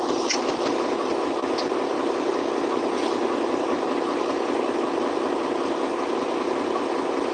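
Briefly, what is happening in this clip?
Steady mechanical hum in a parked semi truck's cab.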